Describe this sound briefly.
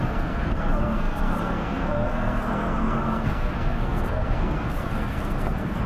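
Ram TRX's supercharged 6.2-litre Hemi V8 revving up and easing off again and again as the truck accelerates and slows on a dirt rallycross course, over steady tyre and gravel noise with occasional clicks.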